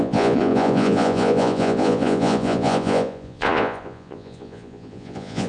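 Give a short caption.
A metal file scraping in rapid back-and-forth strokes over a dried papier-mâché shell, smoothing down its seams.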